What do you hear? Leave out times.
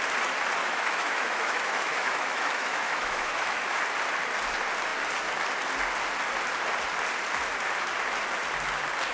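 Concert audience applauding steadily, a dense, even clapping.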